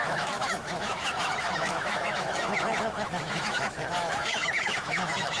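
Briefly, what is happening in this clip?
A flock of snow geese calling: a continuous chatter of honks from many birds.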